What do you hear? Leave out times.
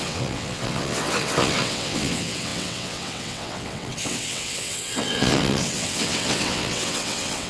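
EPS 3D wire-mesh panel welding machine running, with air hiss and metallic clatter.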